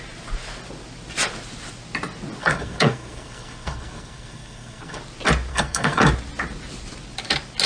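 Scattered light knocks and clicks of a wooden embroidery hoop and its fabric being handled on a desk, the loudest about three seconds in and a cluster around six seconds in.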